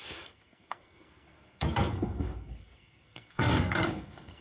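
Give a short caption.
Stunt scooter wheels rolling over concrete and a skatepark ramp, with sharp knocks of the deck and wheels landing and hitting edges, in several short bursts with quiet gaps between.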